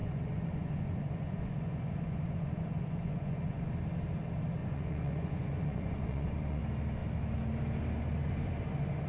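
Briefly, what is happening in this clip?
Scania L94UB single-deck bus's diesel engine running under way.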